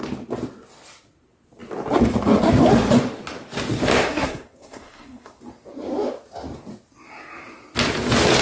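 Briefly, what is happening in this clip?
Crumpled packing paper rustling and crinkling in a cardboard box as hands dig through it.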